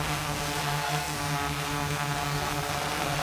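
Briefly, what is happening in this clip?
Multirotor drone's electric motors and propellers whirring steadily close to the onboard camera, the pitch sliding up and down a couple of times as the motors change speed.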